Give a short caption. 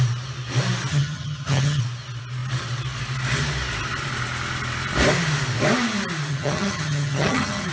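BMW S1000RR inline-four engine running through an SC Project slip-on exhaust with the dB-killer baffle fitted.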